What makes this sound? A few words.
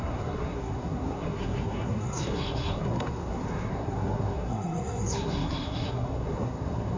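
chickadee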